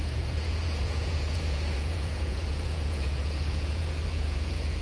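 Mercedes-Benz OH 1626 coach's six-cylinder diesel engine running steadily at low revs, a deep, even rumble, as the bus creeps past. Rain hisses under it.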